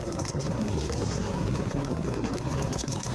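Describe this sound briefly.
Steady wind buffeting the microphone and tyre rumble on asphalt from a moving bicycle.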